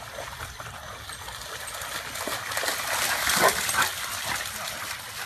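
Dogs playing in shallow flood water and on wet grass: splashing and rustling that swells in the middle, with one short dog bark a little under three and a half seconds in.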